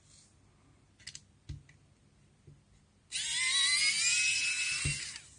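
Electric precision screwdriver with a T5 Torx bit whirring for about two seconds, backing out a screw from a watch's case back; its whine rises in pitch as it spins up, then holds. A few faint taps of the bit on the case come before it.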